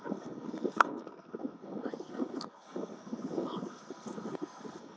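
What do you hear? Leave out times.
Wind buffeting the microphone in uneven gusts, with a few faint knocks or clicks.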